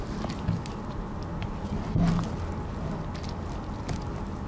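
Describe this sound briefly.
Wooden spatula stirring thick vegetable pancake batter in a glass bowl.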